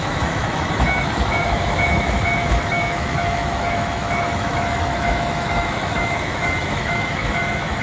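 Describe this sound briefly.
Limited-express diesel railcar train running along the track, a steady rumble of engines and wheels on rail with faint high whines over it.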